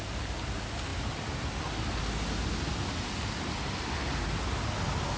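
Steady outdoor street noise: wind rumbling on the microphone over the hiss of traffic on the road alongside.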